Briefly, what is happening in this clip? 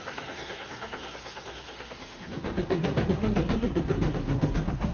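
Model freight train rolling past: a steady rumble with the wheels clicking rhythmically over the rail joints.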